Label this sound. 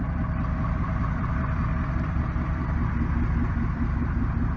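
car engine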